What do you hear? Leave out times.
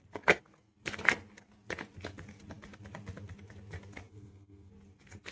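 A deck of tarot cards being shuffled by hand: a run of quick soft clicks and rustles as the cards slide and tap against each other.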